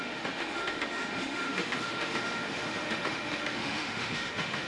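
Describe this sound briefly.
Container wagons of a freight train rolling past, with rhythmic clacking in quick pairs as each bogie's wheels cross the rail joints. A steady ringing tone from the level crossing alarm runs underneath.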